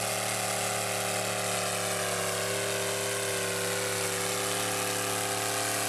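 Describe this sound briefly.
Mud truck engine on tractor tires running hard and loud under load as the truck ploughs through a deep mud pit.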